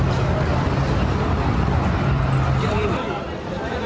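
A steady low motor hum over a busy background of voices and clatter; the hum stops about three seconds in.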